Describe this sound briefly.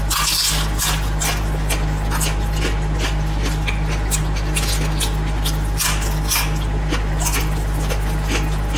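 Close-miked eating sounds: wet chewing and smacking on gravy-dipped momos, with sharp crunches as potato chips are bitten, over a steady low hum.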